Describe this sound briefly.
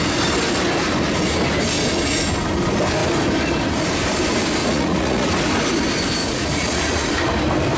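A freight train's cars rolling past at close range: a steady loud rumble of steel wheels on rail, with irregular clicking as the wheels cross rail joints.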